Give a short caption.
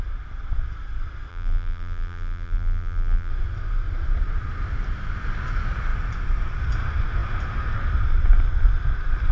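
Wind rumbling across the microphone of a camera riding on a moving motor scooter, with the scooter's engine running underneath.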